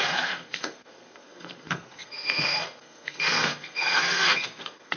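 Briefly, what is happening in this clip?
Cordless drill/driver running in short bursts as it drives Phillips screws into a deadbolt's interior mounting plate.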